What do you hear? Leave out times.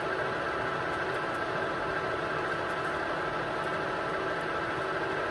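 Ajax gap bed centre lathe running under power with its spindle turning: a steady mechanical running noise with a constant high whine, unchanging throughout.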